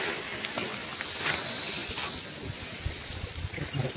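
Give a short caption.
Insects chirring in a steady high-pitched drone, with a few faint clicks.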